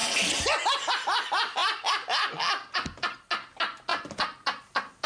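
Hearty men's laughter: a high-pitched cackle of rapid, repeated bursts that eases off near the end.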